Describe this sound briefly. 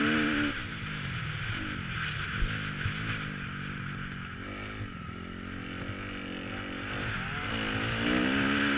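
Motocross bike engine revving up and dropping back again and again as the rider accelerates, shifts and backs off around the track, heard from on board the bike. A steady rush of noise runs under it.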